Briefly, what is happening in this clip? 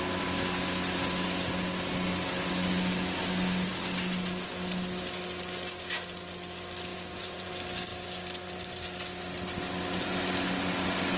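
New Holland Braud over-the-row harvester working a citrus hedgerow. Its engine gives a steady drone under a dense rattling patter of shaken branches and fruit.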